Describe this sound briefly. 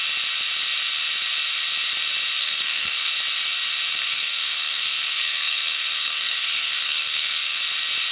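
Milling machine spindle running at high speed while a 0.040-inch drill bores through a brass casting.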